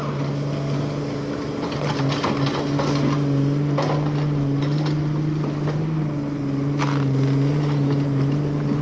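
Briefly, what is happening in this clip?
Hitachi Zaxis excavator's diesel engine running steadily, its note dipping and rising a few times.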